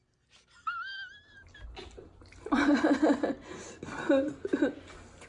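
Short wordless vocal sounds: a high, wavering cry about a second in, then bursts of voice around the middle and again shortly after four seconds.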